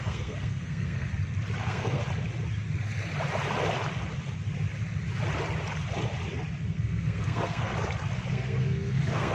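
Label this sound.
ocean waves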